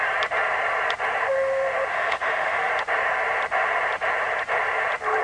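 Retevis MB1 CB radio's speaker hissing AM static with no station coming through. The static breaks off for an instant about every two-thirds of a second as the channels are stepped down one at a time. A short steady whistle comes in about one and a half seconds in.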